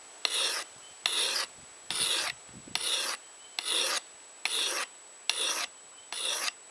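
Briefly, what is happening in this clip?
Steel blade stroked back and forth across a wet whetstone in sharpening.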